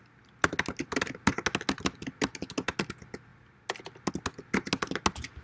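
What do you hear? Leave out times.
Typing on a computer keyboard.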